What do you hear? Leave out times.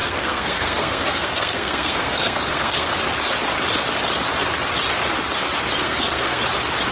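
Steady rain falling, with a dense patter of drops hitting wet surfaces.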